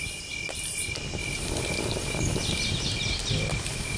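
Crickets chirping in the dark, faint and steady, with a few sharp clicks and a soft low rustle in the middle.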